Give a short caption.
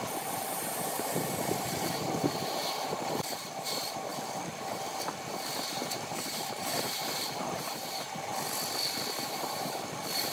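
Wood lathe spinning a wooden cup blank while a hand-held turning tool cuts it, a steady scraping hiss of shavings tearing off over the machine's even whine.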